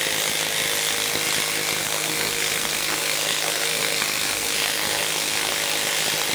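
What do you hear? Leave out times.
Cordless Makita impact wrench hammering a 10-inch lag screw into a log under heavy load, with a steady rapid impacting rattle.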